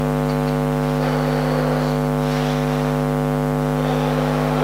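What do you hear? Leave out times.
Steady electrical hum, with a few faint soft scrapes of a plastic knife drawn through rolled puff pastry along a cardboard template.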